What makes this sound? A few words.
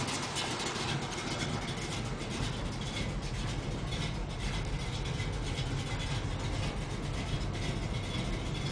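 car engine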